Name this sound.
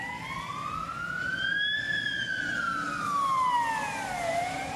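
siren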